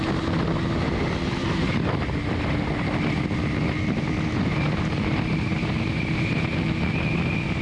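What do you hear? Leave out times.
Motorcycle ridden at a steady speed: heavy wind noise on the microphone over the engine's steady drone, with brief louder surges of rushing air a few times.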